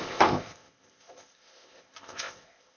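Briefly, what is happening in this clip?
Jigsaw finishing a cut through a plastic sheet.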